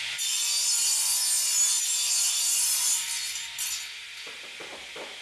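Handsaw cutting through wood: a loud, bright rasp for about three seconds that eases off, then quicker separate strokes at about four a second.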